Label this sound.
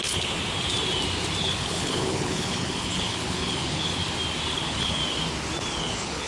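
chirping animal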